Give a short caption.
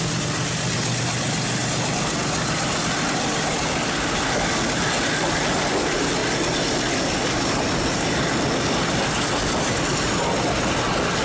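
A diesel locomotive coupled within an empty freight train runs past close by under load.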